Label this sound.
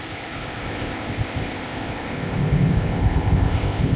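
lawn mower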